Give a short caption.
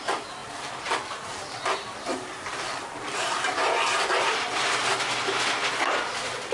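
Spatula stirring and scraping semolina in ghee across the bottom of a pot, with a few sharp knocks of the spatula against the pan.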